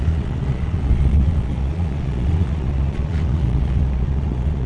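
Outdoor ambience: a steady low rumble of wind on the microphone mixed with distant road traffic, swelling slightly about a second in.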